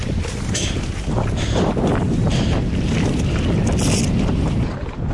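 Wind buffeting the microphone in a steady low rumble, with a few short splashes and knocks of water and hands around an inflatable paddleboard alongside a floating dock.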